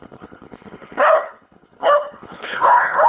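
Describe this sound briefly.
Small dachshund barking in play.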